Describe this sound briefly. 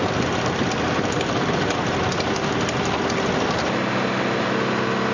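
Penta TMR feed mixer running while it unloads feed through its hydraulic-driven discharge conveyor.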